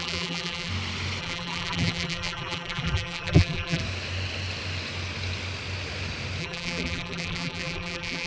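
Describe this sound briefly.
Water cascading over the rim of a round fountain basin in a thin curtain and splashing into the pond below: a steady rush, with a steady low hum underneath.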